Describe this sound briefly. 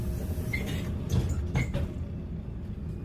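Inside a LiAZ 5292.22-01 city bus with a MAN E0836 natural-gas engine: steady engine and road rumble while driving.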